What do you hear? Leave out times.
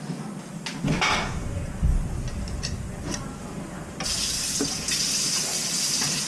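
Moen single-handle kitchen faucet being tested after a cartridge replacement: a few light clicks and one louder knock as the handle and spout are worked.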